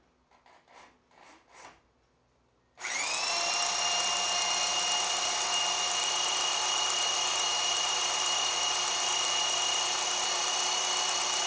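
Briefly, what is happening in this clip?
An electric drill spins a bare 1926 Model T Ford four-cylinder engine over at about 1100 RPM to work the valve train.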